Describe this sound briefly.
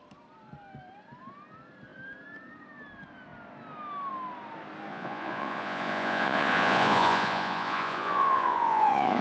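Police car sirens wailing.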